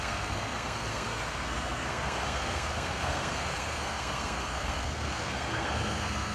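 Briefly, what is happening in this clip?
Steady hiss of a heavy downpour mixed with car tyres swishing along a rain-soaked road.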